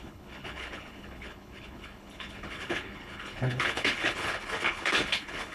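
Cardboard advent calendar doors being torn open and the chocolates handled: faint rustling at first, then a busy run of small crinkles and clicks in the second half.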